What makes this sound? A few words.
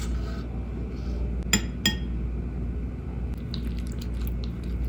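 spoon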